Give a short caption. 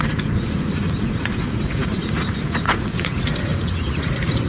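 Scattered clicks and knocks from a folding accordion-style gazebo frame being pulled open and raised.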